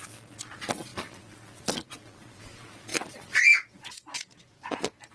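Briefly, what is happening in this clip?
Scattered clicks and knocks from wires and a hand crimping tool being handled while two wires are crimped into one connector.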